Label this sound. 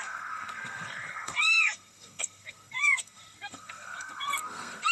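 kitten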